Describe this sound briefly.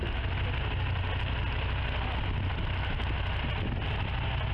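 Fishing boat's engine running with a steady low hum, under a constant rush of wind noise from the squall.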